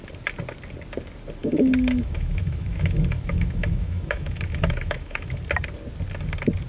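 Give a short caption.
Water sloshing and knocking around a small boat, with scattered clicks and bumps of handling and a few short low hums.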